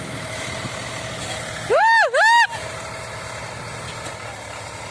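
Tractor engine running steadily, with two loud tones that each rise and then fall in pitch, back to back about two seconds in.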